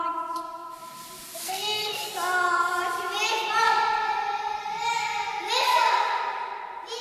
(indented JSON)
{
  "title": "Galerie Futura, Holeckova ulice",
  "date": "2011-12-18 17:48:00",
  "description": "Inside the Futura a gallery for conemporary arts with my dougter, singing, make a photo and lets leave.",
  "latitude": "50.07",
  "longitude": "14.39",
  "altitude": "226",
  "timezone": "Europe/Prague"
}